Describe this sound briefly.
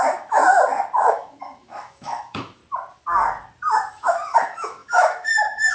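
Seventeen-day-old Labrador Retriever puppies whining and squealing in rapid runs of short, high-pitched cries that bend up and down, broken by a couple of brief pauses.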